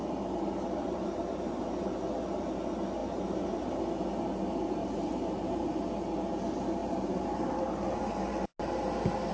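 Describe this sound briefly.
Gas furnace running with its burners lit: a steady rushing drone with the hum of the draft inducer motor.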